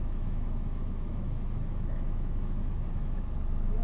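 Steady low rumble of a passenger van heard from inside the cabin.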